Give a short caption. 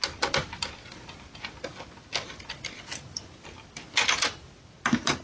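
Irregular clicks, taps and light clatter of plastic and metal laptop parts being handled while a Compaq Presario CQ57 is taken apart and its motherboard is lifted out of the case.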